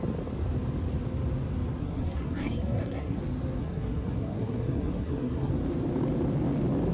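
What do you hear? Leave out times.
Automatic car wash equipment running, heard from inside the car: a loud, steady rushing noise with a low hum.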